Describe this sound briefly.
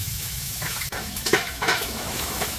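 Pork sizzling in a grill pan over a charcoal brazier, with a few sharp clicks of metal tongs against the pan.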